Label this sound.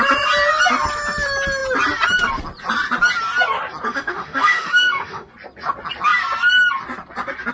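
chickens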